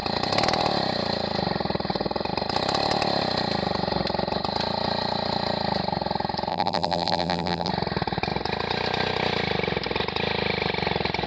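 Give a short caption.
Large two-stroke 070 chainsaw running at high revs while its bar cuts into hardwood.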